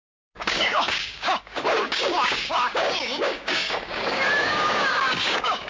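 Kung fu film fight soundtrack: a wooden staff whirled fast, with a quick run of swishing whooshes and sharp whacks of blows. It starts after a brief silent gap near the beginning.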